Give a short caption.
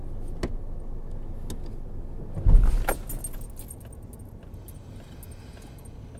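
Car keys jangling with a few sharp clicks in a car cabin.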